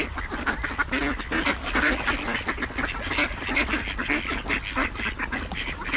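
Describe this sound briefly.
A flock of ducks quacking without pause, many short calls overlapping each other.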